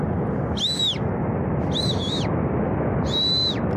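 Three shrill whistles, each about half a second long, rising and then falling in pitch. Under them runs the steady noise of a glacial flood surge of water and debris rushing down the gorge.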